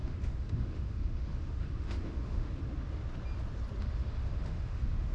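Steady low outdoor rumble, with a few faint short clicks over it.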